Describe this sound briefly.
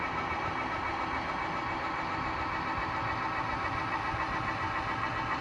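12-volt geared DC motor turning a worm screw that lowers an automatic chicken-coop door, running with a steady whine. The door is closing because its light sensor reads darkness.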